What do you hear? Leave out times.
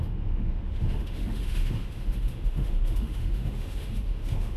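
Cabin sound of an MG ZS EV electric car driving on a rain-soaked road: a steady low rumble of tyres on wet tarmac with rain pattering on the car, and no engine note.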